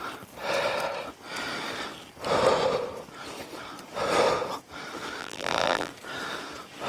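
A person breathing hard close to the microphone, loud breaths in and out about every second and a half: out of breath from climbing a steep path.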